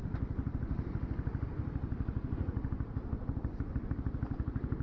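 Honda CB150R's single-cylinder engine running at low revs with a steady, even beat.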